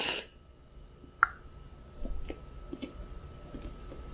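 Aerosol whipped-cream can hissing for about half a second as it sprays into the mouth, then faint wet mouth clicks and lip smacks close to the microphone, with a soft low thump a little over two seconds in.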